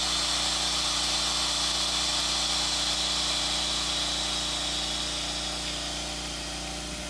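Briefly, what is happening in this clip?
Air hissing into a vacuum chamber through its opened drain valve, releasing the vacuum so the Mylar bags inside collapse onto their contents, over the steady hum of a running Robinair vacuum pump.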